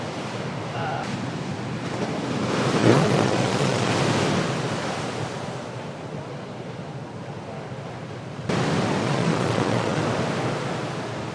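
Ocean surf breaking: a rush of whitewater that builds about two and a half seconds in and ebbs, then a second surge that starts abruptly about eight and a half seconds in and slowly fades.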